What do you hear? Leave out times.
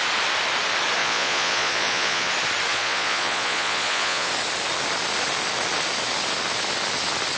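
Steady loud hiss of compressed air rushing from the air compressor.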